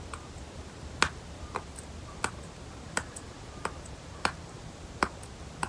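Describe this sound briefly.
About ten faint, sharp clicks at irregular intervals from fingers and fingernails tapping at and handling a smartphone in its case.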